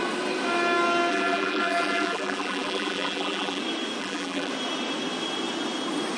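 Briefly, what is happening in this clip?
Vehicle horns honking in jammed traffic.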